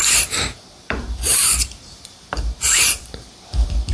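A Japanese straight razor, spine taped, is drawn in X strokes across an Atoma 600 diamond plate while its bevel is being set: three scraping strokes about a second and a half apart, with a couple of shorter scrapes near the end.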